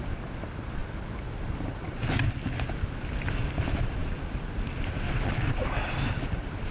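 Wind buffeting the microphone over open water, with one sharp knock about two seconds in. After that, a spinning reel is cranked under the wind noise.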